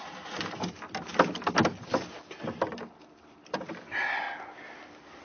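Irregular knocks and taps of a white bass flopping on a plastic kayak deck while a hook is worked out of its mouth beside a spinning reel, with a brief rush of noise about four seconds in.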